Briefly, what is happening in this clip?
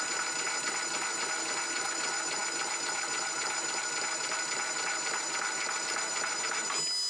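Metal lathe running with its three-jaw chuck spinning, a steady mechanical hum with a high whine.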